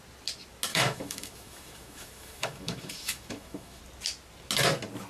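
Sewing scissors snipping thread and being handled: a few sharp, irregular clicks, the loudest about a second in and near the end, with light rustling of chiffon fabric.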